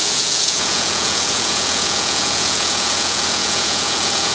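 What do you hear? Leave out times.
Maize sheller driven from a Ford 4610 tractor's PTO, running steadily while shelling corn cobs. It makes a constant mechanical din of drum, belts and the tractor's diesel engine, with a hiss of kernels and husks.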